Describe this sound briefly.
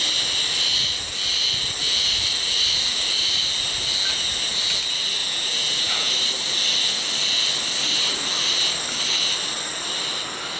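A chorus of insects: a steady, high-pitched shrill that pulses slightly without a break.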